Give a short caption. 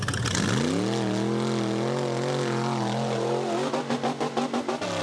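Chevrolet 502 Ramjet big-block V8 in a rock bouncer buggy running with a choppy rumble.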